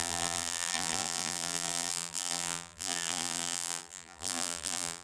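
Power drill boring a 5/16-inch hole in polycarbonate sheet, running steadily for about two seconds and then in short stop-start bursts. The cheap bit's shaft is spinning loose in its shank socket instead of cutting cleanly.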